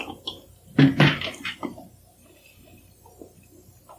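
Plastic mustard squeeze bottle being worked open with the teeth: a few clicks, then a short louder squelch about a second in, followed by faint small handling sounds.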